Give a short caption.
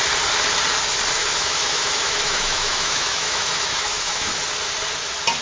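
Red amaranth leaves (laal saag) sizzling in hot oil in a kadhai as they are stirred with a wooden spatula. The sizzle slowly fades.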